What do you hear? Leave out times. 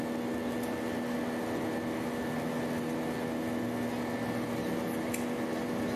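Steady engine and airflow drone of an Airbus A320 in flight, heard inside the cabin at a window seat beside the engine: an even rushing noise with a constant low hum running through it.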